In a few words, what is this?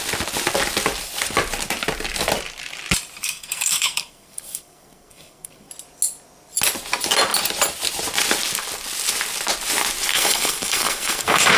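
packaging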